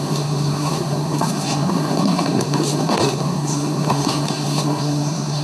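Fingers handling a cardboard phone box and lifting its lid off: light scrapes and a few sharp clicks, the loudest a little past the middle, over a steady low hum.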